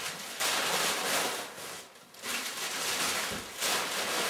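Crumpled packing paper rustling and crackling as it is pushed down into a cardboard picture carton, in two long spells with a short lull about two seconds in.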